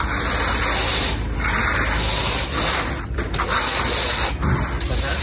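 Hand floats scraping back and forth over wet concrete as the slab surface is worked, in about four long scraping strokes.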